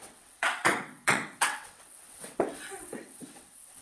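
Table tennis ball clicking off the paddles and the table in a rally: four quick, sharp hits about a third of a second apart, then a few weaker ones later.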